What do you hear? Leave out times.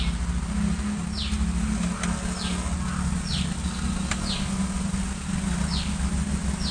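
A steady low hum.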